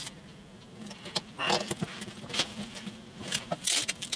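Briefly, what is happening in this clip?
Masking tape being pulled off the roll, torn and pressed around a glued headstock joint: short spells of crackly tearing and small handling clicks, with quiet gaps between.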